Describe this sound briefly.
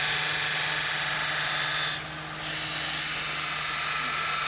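Belt grinder running while a stainless steel digging-tool blade is pressed against the abrasive belt, giving a steady, loud grinding hiss over the motor's hum.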